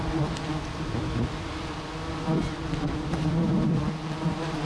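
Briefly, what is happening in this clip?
A swarm of giant honeybees (Apis dorsata) buzzing around their open comb, stirred up as it is being harvested: a steady, dense drone. Now and then a single bee passes close, its buzz bending in pitch.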